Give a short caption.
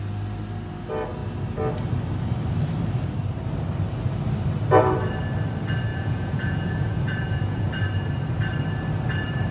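Amtrak train led by an ACS-64 electric locomotive approaching and passing close by.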